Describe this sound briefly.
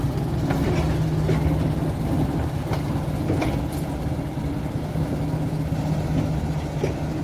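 Narrow-gauge diesel locomotive engine running under load as it pulls a train of passenger carriages away and past at close range, growing louder as it nears.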